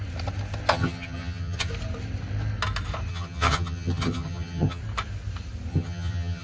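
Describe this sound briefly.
Scattered clicks, knocks and scrapes of camp gear being handled on a metal folding table, over a low steady hum.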